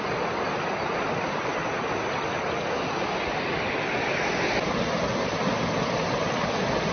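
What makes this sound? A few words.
stream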